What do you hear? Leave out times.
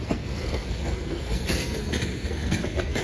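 Freight train of loaded tank cars rolling steadily past at close range: a continuous rumble of steel wheels on rail, with repeated clicks and knocks as the wheels cross rail joints.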